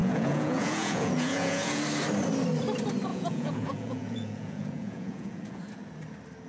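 Turbocharged Hemi V8 in a Ford F100 pickup revving up and back down, with a high whistle that falls in pitch as the revs drop. The engine then runs on more quietly.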